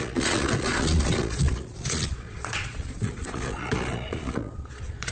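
Plastic screw caps being twisted off gallon jugs of two-part epoxy: scattered small clicks and crinkling of plastic.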